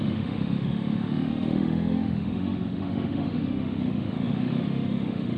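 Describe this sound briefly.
Motorcycle engine revving up and down during stunt riding.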